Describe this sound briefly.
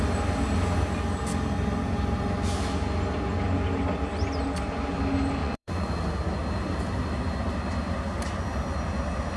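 Consist of KiwiRail diesel-electric locomotives, led by a DL-class unit, running slowly past with a steady deep engine rumble. Brief high squeals from the wheels come several times.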